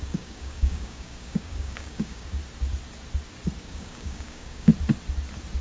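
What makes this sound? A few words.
footsteps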